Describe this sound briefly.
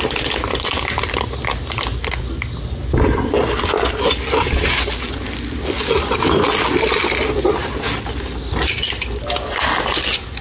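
A cardboard box being unpacked by hand: irregular bouts of tearing and crinkling from the cardboard and bubble wrap, with a few sharp clinks from small metal CO2 cartridges.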